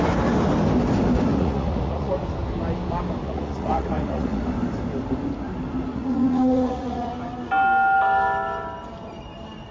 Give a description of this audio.
6.00pm bells and station atmosphere while waiting for a train. Cold January.